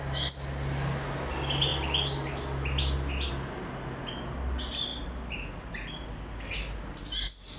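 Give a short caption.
A flock of European goldfinches chirping and twittering: many short, high calls overlap.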